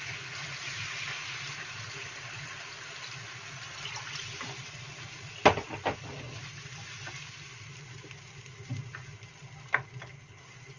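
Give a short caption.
Hot wok of chicken feet sizzling as water is poured in; the hiss dies away gradually as the liquid cools the pan.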